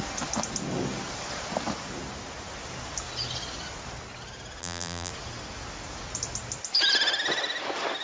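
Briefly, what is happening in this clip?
Outdoor ambience: a steady hiss with a few faint, scattered high ticks.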